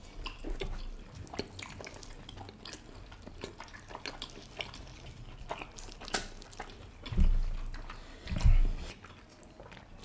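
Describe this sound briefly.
Close-miked chewing and wet mouth sounds of people eating naan dipped in curry, with many small clicks and smacks.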